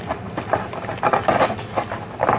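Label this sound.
plastic packaging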